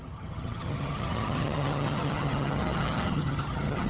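A Kia Rio sedan drives toward the microphone across a parking lot: engine and tyre noise grow steadily louder as it approaches.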